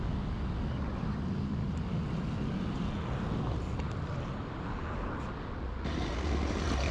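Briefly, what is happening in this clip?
Wind rushing over the microphone of a bicycle-mounted camera while riding on a city road.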